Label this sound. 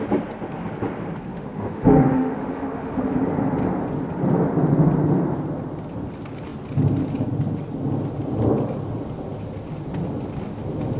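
rumble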